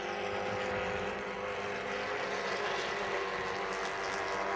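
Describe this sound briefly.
Several small 850 cc race-car engines running hard at high revs around a circuit.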